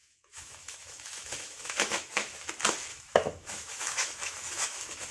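Plastic bubble wrap crinkling and rustling as it is pulled off a bottle by hand, starting just under half a second in, with one louder crackle about three seconds in.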